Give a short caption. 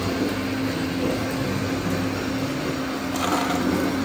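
Small electric motors of radio-controlled construction trucks whirring with a steady hum.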